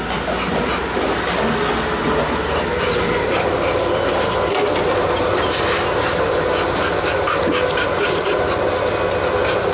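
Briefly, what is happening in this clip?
Dog panting steadily while being petted, over a steady background hum.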